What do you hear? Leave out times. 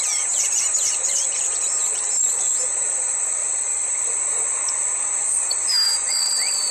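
Field recording of a grassland sparrow singing thin, high notes over a steady high-pitched insect drone.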